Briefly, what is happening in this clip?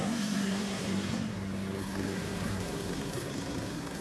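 Lawn mower engine running steadily, mowing grass.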